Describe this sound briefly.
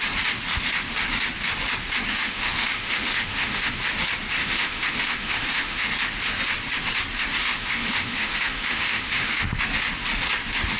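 Krenzler mechanical bobbin lace machine running: a rapid, even clatter from its ring of circling bobbin carriers.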